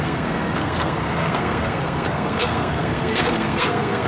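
Steady low drone of running air blower machinery, with several short knocks and scrapes as a round inlet filter element is handled in its housing.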